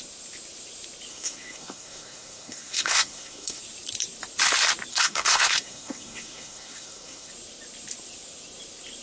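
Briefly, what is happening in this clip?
Hard plastic LEGO Technic pieces clicking and clattering as they are pulled apart and handled, in three short spells.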